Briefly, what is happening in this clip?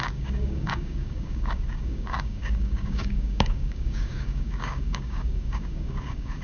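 Metal nib of a dip pen scratching across paper in quick, short, irregular strokes as a figure is sketched.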